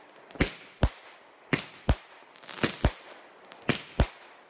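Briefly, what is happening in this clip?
Backyard consumer aerial fireworks going off.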